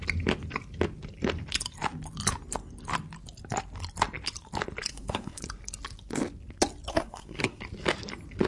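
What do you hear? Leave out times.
Close-miked chewing of raw penis fish (fat innkeeper worm): wet, crunchy bites and chews in a dense run, with a couple of brief pauses.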